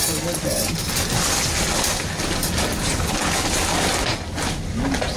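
Cloth rustling and rubbing against the camera microphone as the camera is handled, with irregular soft knocks.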